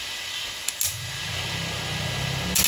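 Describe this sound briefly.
DC stick-welding arc on thin 0.7 mm stainless sheet, crackling with sharp pops as the electrode is struck and restarted in short bursts.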